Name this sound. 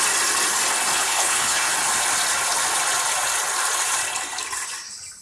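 toilet flush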